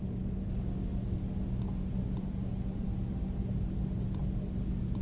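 Steady low electrical hum and hiss of the recording setup, with four faint computer-mouse clicks.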